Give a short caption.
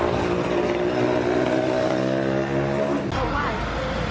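A motor vehicle's engine running close by, its pitch rising slowly.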